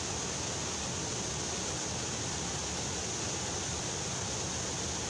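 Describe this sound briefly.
Waterfall in flood, a wide, heavy sheet of muddy water crashing into the pool below: a loud, steady rush that never lets up.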